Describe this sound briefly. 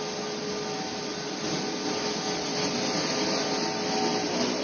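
First Capital Connect electric passenger train pulling away from the platform.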